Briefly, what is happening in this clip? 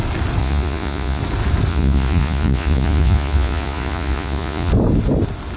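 Steady low rumble and rush of an approaching debris flow, rock and mud moving down a gravel channel, mixed with wind noise on the microphone.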